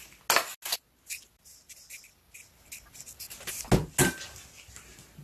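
A few light clicks and knocks with faint rustling from granular citric acid being measured into a stainless steel bowl over baking soda; the sharpest come about half a second in, about a second in, and twice close together around four seconds.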